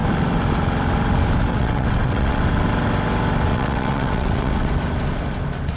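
Motorcycle engine running steadily while riding, with wind rush on the bike-mounted microphone.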